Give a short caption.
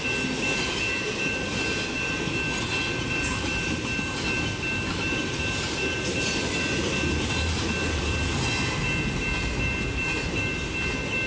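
Double-stack container freight train passing close by: a steady rumble and clatter of wheels on the rails as the stacked container cars roll through. A steady high-pitched tone runs over it.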